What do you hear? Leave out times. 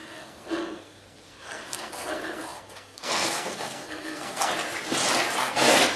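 A young woman breathing hard in irregular gasps, with rubbing and scuffing as her body and hands move against a tiled floor and wall.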